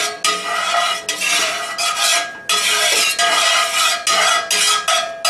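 A slotted metal spatula scraping and clinking against the bottom of a cast-iron skillet in repeated strokes as oil is spread around the pan. The pan rings faintly under the strokes, which come faster near the end.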